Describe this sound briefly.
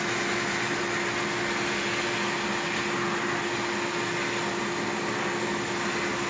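Steel shot blasting from a quarter-inch nozzle in a blast cabinet: a steady hiss of air and shot hitting a waffle iron, stripping off its Teflon coating. A steady low hum runs underneath.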